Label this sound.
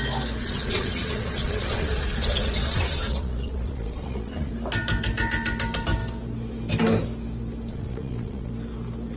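water tap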